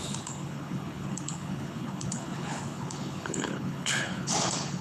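Scattered single clicks and key taps from someone working a laptop's keyboard and pointer, irregular and a few a second at most, with a short soft hiss about four seconds in.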